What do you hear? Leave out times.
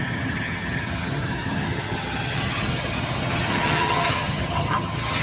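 CNC metal spinning lathe running with a steady low hum while its forming roller presses a spinning aluminium disc into a lamp shade.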